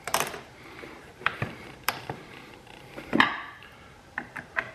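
Small metal hardware clicking and clinking as a battery terminal bolt and nut are worked by hand onto an ATV battery post with the cable lug: irregular sharp clicks, the loudest about three and a half seconds in.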